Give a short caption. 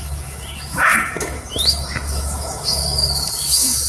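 Outdoor ambience of insects buzzing and birds chirping over a low rumble.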